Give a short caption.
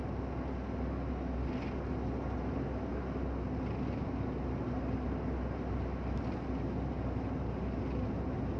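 A car driving on a wet road, heard from inside the cabin: steady engine and tyre noise with a low rumble and a faint steady hum.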